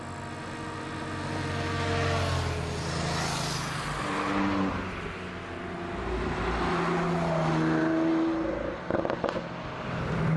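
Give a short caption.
Koenigsegg Agera RS twin-turbo V8 with titanium exhaust accelerating past among other supercars and motorcycles, revving up several times with a short drop in pitch at each gear change.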